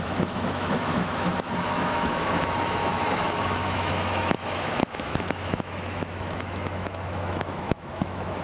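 Passenger coaches of a steam-hauled train rolling past on the rails in heavy rain: a steady rumble with a low hum, broken by a few sharp clicks from the wheels.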